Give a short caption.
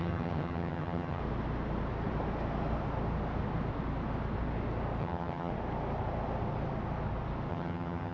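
BMW Z4 sDrive30i driving at a steady pace: the low, even hum of its turbocharged 2.0-litre four-cylinder under tyre and wind noise.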